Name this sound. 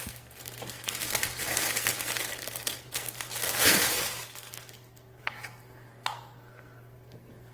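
packaging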